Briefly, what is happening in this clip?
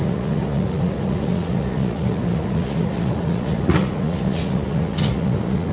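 Sheet-metal back plate and wiring being handled inside a steel electrical enclosure: a handful of scattered metallic clicks and knocks over a steady low hum.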